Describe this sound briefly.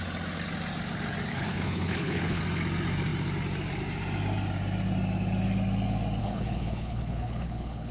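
Four-wheel-drive vehicle driving.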